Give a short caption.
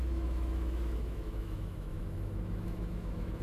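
Alexander Dennis Enviro400 diesel-electric hybrid double-decker bus heard from inside the lower deck while driving.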